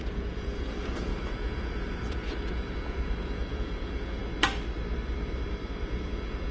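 A single sharp click of a Boekel Rocker II laboratory rocker's power switch being pressed just under four and a half seconds in, over a steady low hum.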